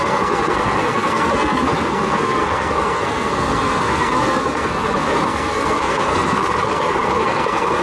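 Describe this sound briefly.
An Indian Railways express train running through a station at speed behind an electric locomotive, its coaches rattling and clattering over the rail joints in a steady rush of wheel and rail noise.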